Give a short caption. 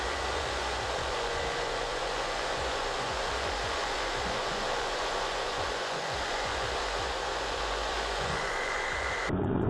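Corded electric jigsaw running and cutting through a dry wooden branch: a steady motor whine over the blade's rasping.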